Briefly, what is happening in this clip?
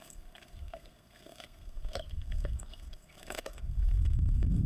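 Doberman gnawing a frozen raw pig's foot: irregular sharp crunches and clicks of teeth on bone and frozen meat.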